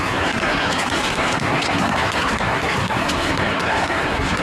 In front of the sea, people on the beach, Villers-sur-mer, Normandy, France, Zoom H6